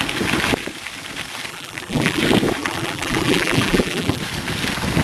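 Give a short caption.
Wind buffeting the microphone of a mountain bike's ride-along camera, mixed with irregular knocks and rattles as the bike rolls over a bumpy dirt double-track.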